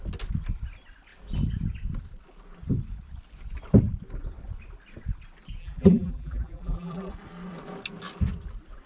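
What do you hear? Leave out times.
Irregular sharp knocks and thumps on a small boat as a trotline is hauled in hand over hand, and its stone sinkers and the wet rope are dropped onto the deck.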